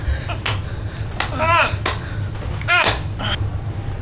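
A man in a chokehold making two short, strained choking cries, the louder one about three seconds in, with several sharp clicks and smacks of the struggle scattered between them.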